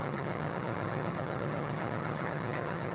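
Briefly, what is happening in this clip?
Pro Stock pulling tractor's turbocharged diesel engine idling steadily.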